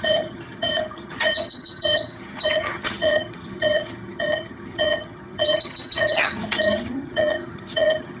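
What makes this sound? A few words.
patient monitor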